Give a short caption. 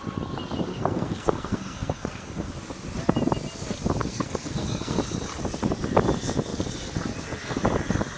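Small waves lapping and slapping irregularly against the kayak hull, over a low rumble of wind on the chest-mounted microphone.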